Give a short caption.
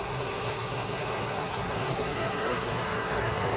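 Jet fighter engines running: a steady rush with a high turbine whine.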